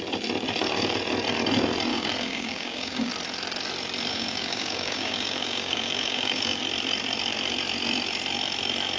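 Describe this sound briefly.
The plastic gear train and drive mechanism of an opened CD/DVD player running with a steady mechanical whir.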